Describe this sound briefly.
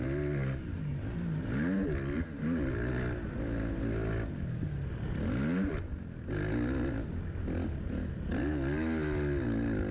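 Race quad's engine heard on board at full race pace, revving hard and dropping off again and again as the throttle is opened and closed through the turns, with a few short dips where the throttle is chopped.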